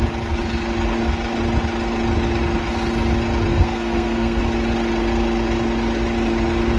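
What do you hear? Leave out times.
Mercedes Sprinter 513's diesel engine running at idle with a steady hum.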